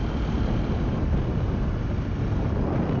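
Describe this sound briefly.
Ride noise from a moving road vehicle.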